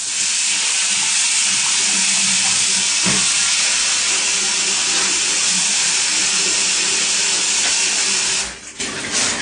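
A steady hiss of running water lasts about nine seconds and stops abruptly. A few faint clicks follow.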